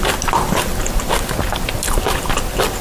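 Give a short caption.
Close-miked eating: wet chewing and biting of boneless chicken feet and glass noodles in spicy broth, a steady stream of small irregular clicks and smacks.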